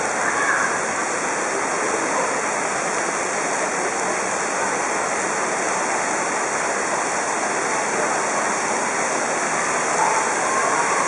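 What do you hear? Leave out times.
Heavy downpour.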